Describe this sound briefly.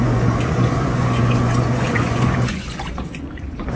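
Portable top-loading washing machine in its wash cycle.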